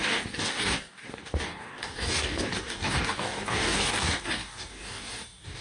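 Plastic mailer bag crinkling and rustling in irregular bursts as it is opened and clothing is pulled out of it, with one sharp click about one and a half seconds in.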